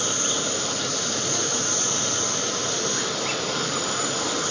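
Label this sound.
insects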